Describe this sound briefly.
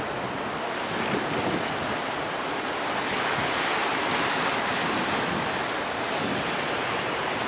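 Wind buffeting the microphone over the steady rush of choppy sea waves washing onto a flooded shoreline at high tide.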